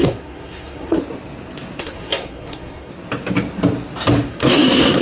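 Metal tools clicking and clanking on a bolt in a car's engine bay, then a cordless impact driver runs in one short burst near the end, working an engine mount bolt.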